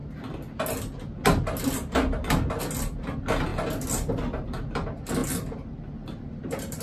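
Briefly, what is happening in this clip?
A hand screwdriver tightening a screw into the metal ELT mounting tray.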